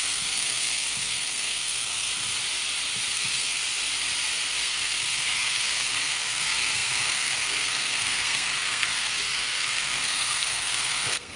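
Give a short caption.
Salted, sugared cucumber pieces frying in hot oil in a pan: a steady hissing sizzle.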